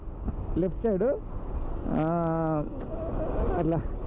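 Motorcycle running along a road with steady low wind rumble on the microphone, under a man's voice talking in short phrases.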